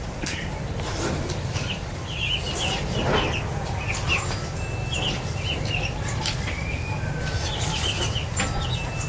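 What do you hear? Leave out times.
Birds chirping in rapid trains of short high notes throughout, with a few lower calls and several sharp clicks.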